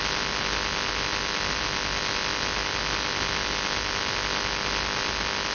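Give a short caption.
Steady hiss with a constant electrical hum underneath, unchanging throughout; no speech.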